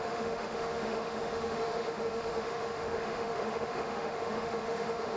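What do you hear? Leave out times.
Steady drone of a sportfishing boat's engines, a constant hum that holds the same pitch throughout.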